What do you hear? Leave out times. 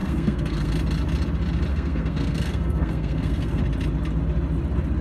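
Willys Jeep's Go-Devil four-cylinder flathead engine running steadily under load in first gear, pulling the Jeep up a snowy hill in two-wheel drive.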